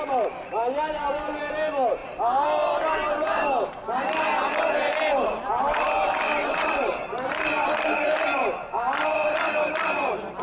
Manifestació Sanitat
Movement against the economic cuts in the health service, afecting what is understood as a service and not as an elit privilege.